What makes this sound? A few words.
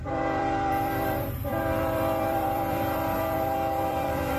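train horn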